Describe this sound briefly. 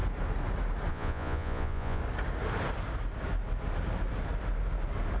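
Cabin noise of a skydiving plane: a steady engine drone with rushing wind.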